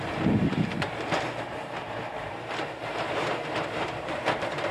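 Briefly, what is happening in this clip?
Yanmar YB451 mini excavator's diesel engine running steadily while the boom and bucket dig and drag damp dirt, with scattered clanks and knocks from the bucket and linkage.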